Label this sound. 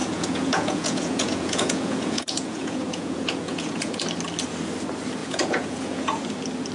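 printhead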